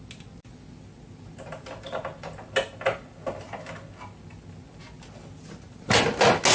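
Hands moving cables and parts inside an open desktop computer case: light clicks and rustling, then four loud clattering knocks about six seconds in, and another just before the end.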